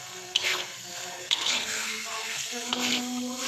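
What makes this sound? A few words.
stir-frying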